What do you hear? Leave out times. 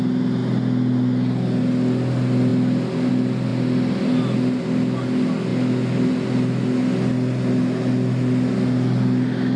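The two piston engines and propellers of a Beechcraft Baron twin, heard from the back seat inside the cabin, giving a loud, steady drone in the climb after takeoff.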